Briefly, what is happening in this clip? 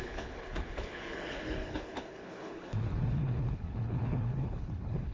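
Ueda Electric Railway Bessho Line electric train running on the track, its wheels clicking over rail joints.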